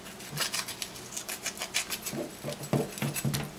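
Knife scraping and cutting at a leatherback fish's skin: a quick run of short, scratchy strokes, then a few duller knocks about three seconds in.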